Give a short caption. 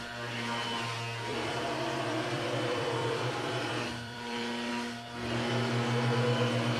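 CNC router spindle running an insert-type spoil board surfacing bit, skimming the spoil board flat in successive passes.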